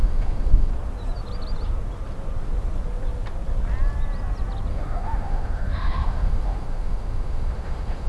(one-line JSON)
{"title": "Village Atmosphere, Inwałd, Poland - (762 XY) Trembling lamppost", "date": "2021-04-24 13:35:00", "description": "Stereo recording of a distant village atmosphere from a perspective of a trembling lamppost on a windy day.\nRecorded with Rode NT4 on Sound Devices MixPre6 II.", "latitude": "49.87", "longitude": "19.41", "altitude": "308", "timezone": "Europe/Warsaw"}